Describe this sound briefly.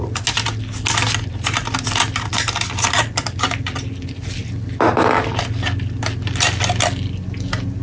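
Needle-nose pliers clicking and scraping against a video card's metal I/O bracket and its connector screws as the bracket is worked loose.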